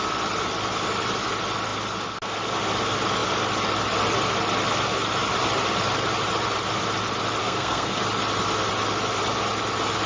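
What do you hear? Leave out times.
Engine and propeller of a Storch STOL light aircraft running steadily on the ground, heard close up from a camera on the airframe.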